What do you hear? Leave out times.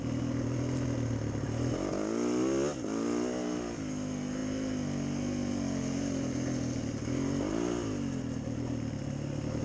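Dirt bike engine running under constantly changing throttle, its pitch rising and falling as the bike is ridden along the trail.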